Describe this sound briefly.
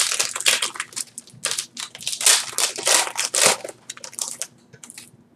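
Foil wrapper of a Yu-Gi-Oh! booster pack crinkling and crackling as it is torn open by hand.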